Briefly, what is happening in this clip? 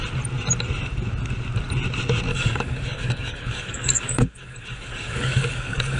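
Small surf waves washing over sand and wind rumbling on a chest-mounted action camera's microphone, a steady noisy wash.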